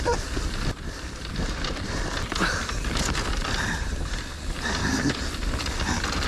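Dartmoor Hornet hardtail mountain bike riding fast down a dirt trail: tyres rolling over rough ground with constant clattering and knocks from the bike, over a deep rumble of wind on the microphone.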